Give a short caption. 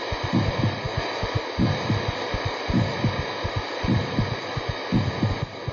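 Heartbeat.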